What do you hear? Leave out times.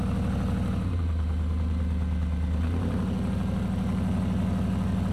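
Supercharged 454 big-block V8 (6-71 blower) of an off-road tow truck running at low speed as the truck crawls up rock.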